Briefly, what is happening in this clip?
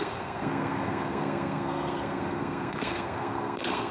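Pitched baseballs smacking into a catcher's mitt.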